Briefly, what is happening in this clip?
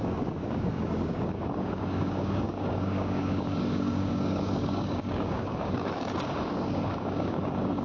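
Small scooter engine running while riding, its pitch rising and falling with the throttle.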